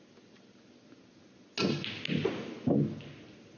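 Snooker shot: a sharp click of the cue tip on the cue ball, a second crisp click as the cue ball strikes the yellow, then a duller knock as the yellow hits the far cushion. It is a missed long pot.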